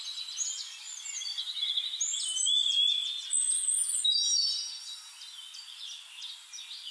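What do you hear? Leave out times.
Songbirds singing.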